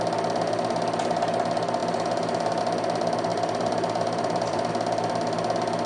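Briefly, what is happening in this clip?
Home-movie film projector running: a steady mechanical whir and clatter with a constant hum that never changes.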